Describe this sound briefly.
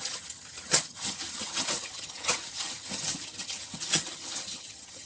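Plastic bubble wrap being crinkled and pulled off a cardboard box.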